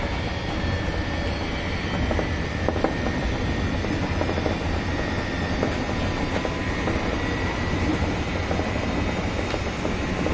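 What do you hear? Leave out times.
Interior running noise of a JR 203 series electric multiple unit motor car at speed: a steady rumble of wheels on rail with faint high tones over it.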